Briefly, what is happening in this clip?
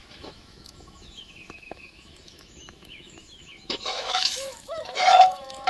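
Metal spoon clinking and knocking against a cast-iron pot.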